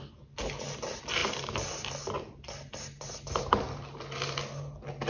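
Small plastic LEGO bricks clicking and scraping against each other as a hand rummages through a loose pile of them.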